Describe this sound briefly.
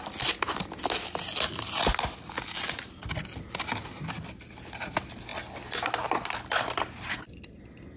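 Hot Wheels blister pack being torn open: tearing and crinkling of the cardboard card and plastic blister.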